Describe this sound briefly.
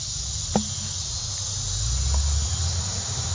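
Steady high-pitched drone of insects in the forest undergrowth, over a low rumble.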